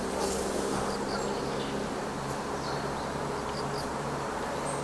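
A flying insect buzzing with a steady low hum, joined by a few faint short high chirps.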